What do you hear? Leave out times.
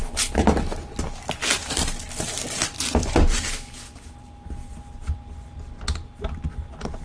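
A trading-card box and its packaging being torn open and rustled by hand, with scattered sharp knocks as the box and cards are handled.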